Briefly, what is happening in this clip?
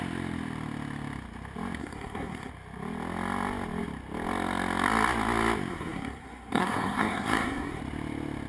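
ATV engine revving up and down again and again as it is ridden hard along a bumpy dirt trail, with rattling and scraping from the machine over the rough ground.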